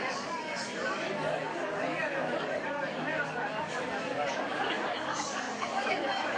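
Many guests talking at once: a steady, indistinct chatter of overlapping voices.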